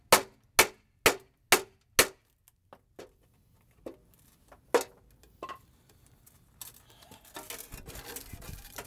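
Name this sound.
hammer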